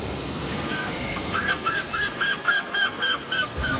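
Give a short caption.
Wind and choppy loch water rushing and splashing around an inflatable canoe, heard as rough, uneven noise.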